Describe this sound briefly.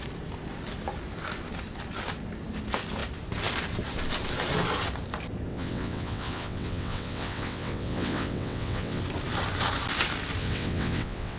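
Plastic cling film crinkling and rustling in irregular bursts as hands wrap it tightly around a crepe roll.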